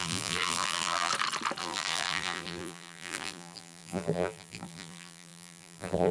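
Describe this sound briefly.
Plastic lid being worked off a paper fountain-drink cup with a straw through it: irregular crackling and clicking of the lid, with liquid sounds from the drink inside.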